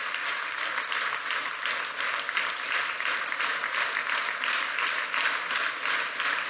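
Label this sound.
applause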